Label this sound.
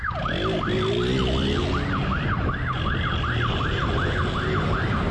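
police siren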